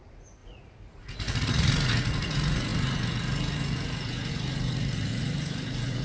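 A lawn mower engine starts about a second in, then settles into steady running. A few faint bird chirps come before it.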